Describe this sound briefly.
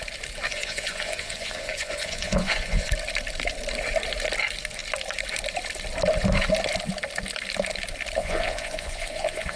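Underwater water noise heard through a submerged camera: muffled sloshing and rushing water, with scattered sharp clicks and a few low thumps.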